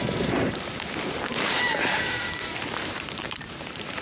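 Light hail starting to fall again: a steady hiss with a few scattered sharp ticks.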